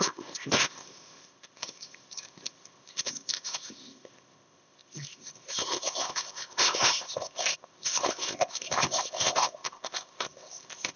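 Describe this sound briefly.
Folded cardstock purses being handled and opened: short, irregular bursts of paper rustling and rasping.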